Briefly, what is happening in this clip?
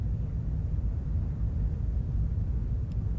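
Wind buffeting the microphone outdoors: a steady, low rumble that flutters without letting up.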